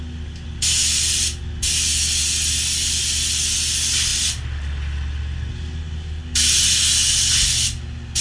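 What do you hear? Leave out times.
Plural-component spray gun hissing as it sprays epoxy onto the manhole walls.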